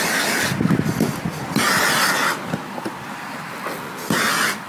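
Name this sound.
propane torch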